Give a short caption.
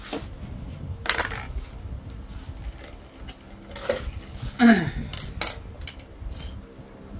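Air-rifle parts (metal receivers and grips) being handled and set down on a tiled floor: scattered clinks and knocks.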